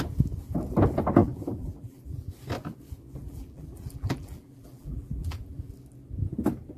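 Irregular wooden knocks and thumps in a small wooden boat as a handline is worked by hand, with a cluster of louder knocks about a second in.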